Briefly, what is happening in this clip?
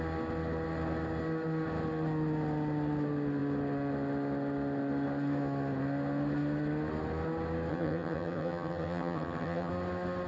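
Engine and propeller of an Extra 300 RC aerobatic plane, heard through a camera mounted on the plane, running hard. The pitch dips and recovers early on, holds steady.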